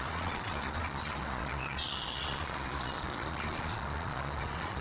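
Songbirds chirping in short high notes, with one buzzy held call about two seconds in, over a steady low background rumble.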